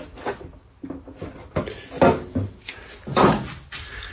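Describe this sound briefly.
Parts being handled and set in place: a string of irregular knocks, clunks and rubbing.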